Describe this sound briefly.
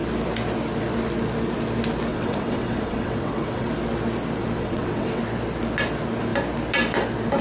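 Egg-and-potato batter sizzling gently in a frying pan on low heat.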